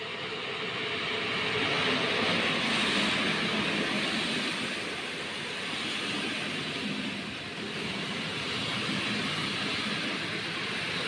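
EP07 electric locomotive and its train of passenger coaches rolling past along the platform. The noise swells over the first two to three seconds as the locomotive comes by, then holds as a steady rumble of coach wheels on the rails.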